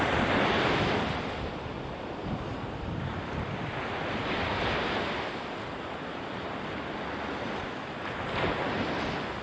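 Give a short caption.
Ocean surf.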